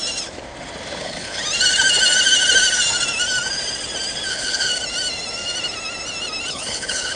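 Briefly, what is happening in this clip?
Electric motor and gearbox of a radio-controlled crawler truck whining as it is driven, stopping and starting with the throttle.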